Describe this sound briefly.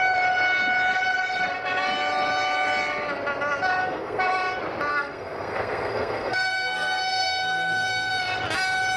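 Diesel locomotive horn sounding two long multi-tone blasts.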